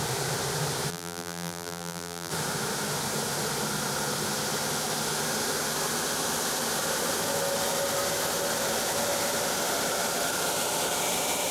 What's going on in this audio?
jet engine start, CRJ 900
You will also be able to hear the APU in the background before the engine starts because that's how airplanes work. Some airplanes just have quieter APUs.
Recorded with ICD UX560, possibly while using a deadcat.